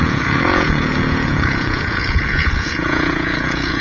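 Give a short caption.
Motocross dirt bike engine heard from onboard, revving up and falling back again and again as the rider works the throttle around the track, with scattered knocks and clatter from the bike over bumps.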